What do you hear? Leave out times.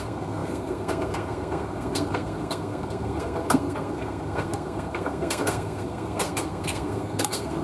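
Hoover VTV581NC vented tumble dryer running: a steady drone from the motor and fan as the drum turns, with frequent light clicks and knocks from the load of laundry tumbling against the drum.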